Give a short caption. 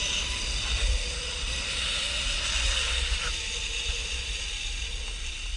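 Zip-line trolley pulleys running along the steel cable.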